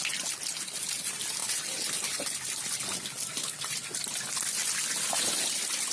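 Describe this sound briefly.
A dense mass of catfish thrashing in shallow pond water: continuous wet splashing and trickling made up of many small splashes.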